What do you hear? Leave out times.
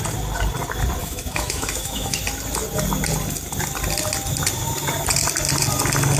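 Patin fish and chillies cooking in a black wok over a gas stove. It crackles and sizzles throughout, with the wooden stick scraping and tapping the pan as it stirs.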